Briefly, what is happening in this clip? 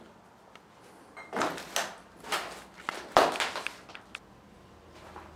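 A metal desk drawer being pulled open and its contents handled.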